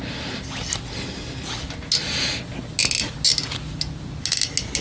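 Helicoil tap turned by hand in a tap wrench, cutting threads in metal: light scraping with sharp clicks and crackles, a cluster about three seconds in and another about four and a half seconds in.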